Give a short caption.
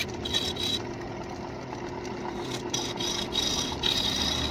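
A bowl gouge cutting the inside of a walnut bowl spinning on a wood lathe: a rough, steady scraping of the cut with many sharp little catches, over the lathe motor's hum.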